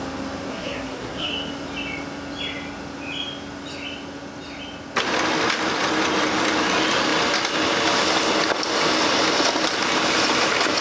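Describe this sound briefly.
Brother laser printer printing a page: a steady motor hum.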